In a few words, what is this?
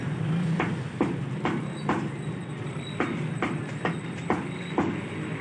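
meat cleaver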